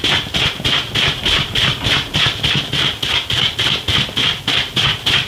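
Hand in a plastic food handler's glove rapidly patting wet leather filler compound on a leather sofa to emboss a texture into it: a faint, even patter of about five dabs a second.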